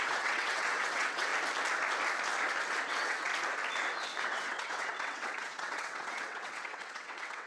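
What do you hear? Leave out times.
Audience applauding.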